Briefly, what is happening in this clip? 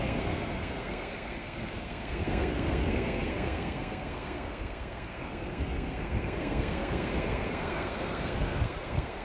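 Sea waves breaking and washing up a sandy beach.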